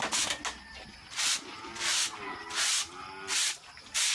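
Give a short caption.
Young weaner pigs squealing.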